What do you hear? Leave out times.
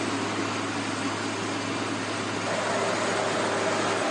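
Trencher running: a loud, steady mechanical din of engine and machinery that starts abruptly.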